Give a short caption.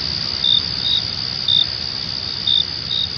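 Crickets chirping.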